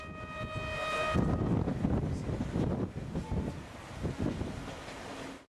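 A train horn sounds one steady blast that ends about a second in. Then the moving train runs with a low rumble and rattling, which cuts off suddenly just before the end.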